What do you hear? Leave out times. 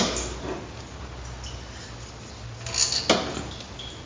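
Loose steel engine bolts being handled and clinking against each other and against metal: scattered clicks and short metallic clinks at irregular intervals, a few of them ringing briefly.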